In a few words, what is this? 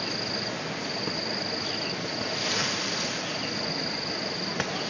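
insect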